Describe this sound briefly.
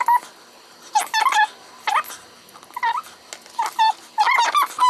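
Short pitched animal calls, about a dozen, each brief and bending in pitch, coming at irregular intervals.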